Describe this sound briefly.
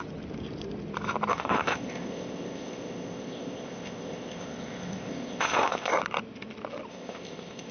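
Socket ratchet clicking in three short bursts as the 8 mm oil filter cap bolts on a Suzuki Burgman 400 engine are run in and tightened.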